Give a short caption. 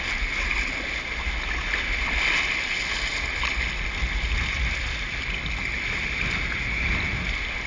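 Choppy sea water sloshing and splashing around a sea kayak as it is paddled, with a low wind rumble on the microphone.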